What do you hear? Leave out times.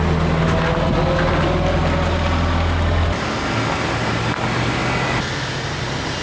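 An engine running with a steady low drone.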